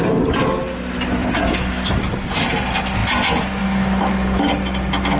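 Backhoe engine running steadily, with irregular knocks and scraping as the bucket shifts a broken slab of concrete over gravel.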